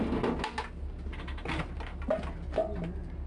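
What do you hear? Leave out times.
Small metal cans being handled.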